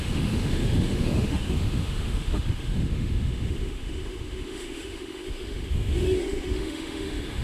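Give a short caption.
BMW S1000RR's inline-four engine running at low road speed, its pitch rising and falling as the throttle opens and closes.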